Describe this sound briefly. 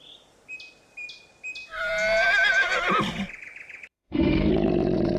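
Horses whinnying.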